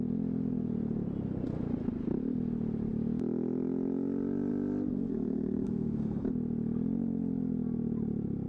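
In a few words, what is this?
motorcycle engine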